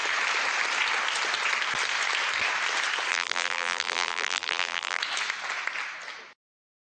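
Audience applauding steadily; the applause cuts off suddenly near the end.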